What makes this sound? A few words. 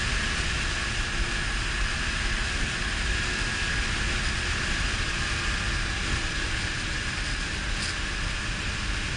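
snowmobile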